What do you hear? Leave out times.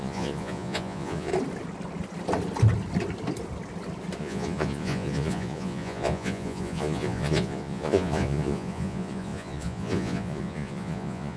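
Small fishing boat at rest on open water: wind on the microphone and water against the hull over a steady low hum.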